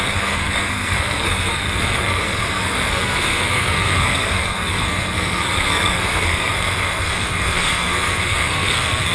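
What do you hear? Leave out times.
Steady rush of wind buffeting the microphone and water hissing and spraying off a water ski while being towed at speed behind a ski boat, with a low rumble throughout.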